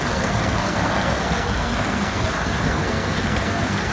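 Small rock waterfall pouring into a pond: a steady rush of falling water.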